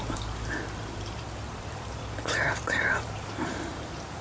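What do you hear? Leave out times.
A person whispering in three short stretches, quiet and hissy, over a faint steady low hum.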